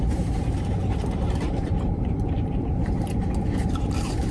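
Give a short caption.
Someone chewing French fries, with faint scattered crunches and rustles of a paper fry carton, over a steady low rumble inside a car cabin.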